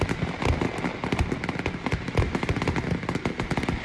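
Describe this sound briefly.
Aerial fireworks display going off in a steady barrage: many shells launching and bursting in quick succession, one bang running into the next without a break.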